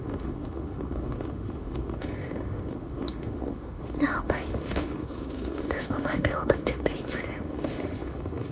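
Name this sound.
kitten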